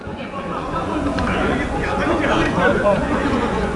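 Indistinct voices of several men talking and calling out at a distance, over a low steady background noise.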